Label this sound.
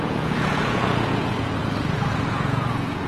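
engine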